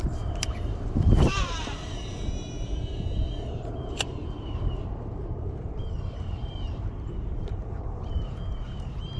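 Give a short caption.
Low, steady rumble of wind on the microphone while fishing from a boat.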